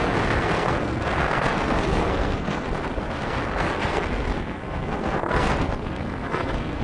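Loud, steady wind rush buffeting a helmet-mounted camera microphone during a downhill inline skate run at about 40–45 km/h, mixed with the rolling of skate wheels on asphalt.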